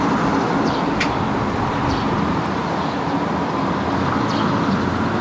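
Barn swallow fledglings giving several short, high chirps while waiting to be fed, over a steady low background rumble.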